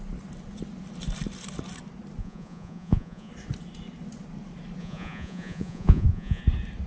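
Scattered knocks and clatter over a steady low hum, with one sharp knock about two and a half seconds in and a louder cluster of knocks near the end; faint voices in the background.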